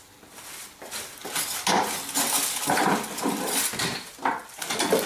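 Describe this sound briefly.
Supplement and vitamin bottles being taken off cabinet shelves and dropped into a clear plastic storage bin: an irregular run of knocks and rattles.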